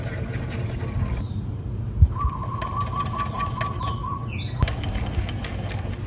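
Small scattered clicks and taps of a tiny screwdriver working grease into the axle holes of aluminium scooter fork legs, with one dull thump about two seconds in. Outdoor birds call over a steady low background: a short rapid trill in the middle and a brief high chirp just after.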